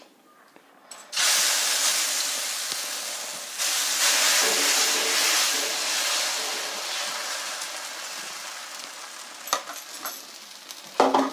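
Millet adai batter sizzling on a hot dosa griddle as it is ladled on: the hiss starts suddenly about a second in, grows louder again a couple of seconds later, then slowly fades as the ladle spreads it in circles. A few light clicks near the end.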